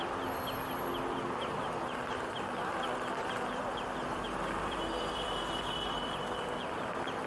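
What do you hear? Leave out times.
Steady city street noise of passing traffic and crowd.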